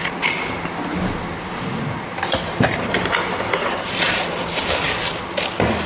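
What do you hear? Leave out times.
Packaging being handled: a cardboard box opened and a plastic dome camera in bubble wrap pulled out and unwrapped, with crinkling and scattered sharp clicks and taps.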